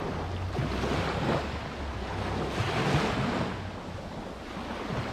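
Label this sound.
sea waves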